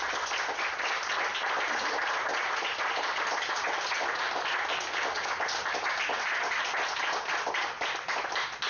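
Audience applauding, a dense steady clatter of many hands clapping that thins out near the end.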